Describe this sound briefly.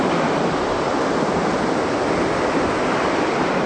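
Surf breaking and washing up a pebble shore, a loud, steady rush of water.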